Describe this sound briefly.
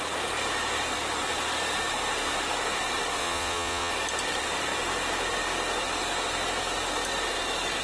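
Used bench grinder running at speed, a steady motor and wheel whir with a low hum underneath that shifts up and down in pitch. Its grinding wheel and wire wheel are both out of balance and make the grinder and its table shake; the bare shaft runs true.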